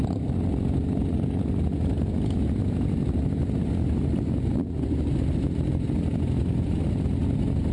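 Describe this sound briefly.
Motorcycle engine running at riding speed with heavy wind rush.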